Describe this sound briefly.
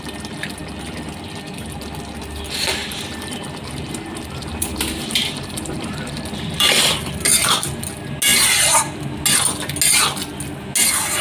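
A metal spatula scraping and clinking against a kadai as egg tadka is stirred.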